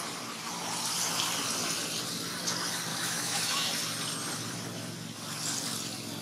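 Steady outdoor background noise: an even hiss with a low hum beneath it, and no distinct events.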